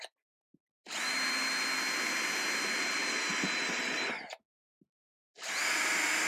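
Electric drill with a step drill bit boring holes through a clear plastic tub, run in short bursts with a steady motor whine. It stops just after the start, runs for about three and a half seconds, pauses for about a second, then runs again.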